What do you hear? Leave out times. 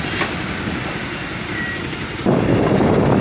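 Road and wind noise from a moving vehicle on an open road, with wind rumbling on the microphone. The noise eases off gently.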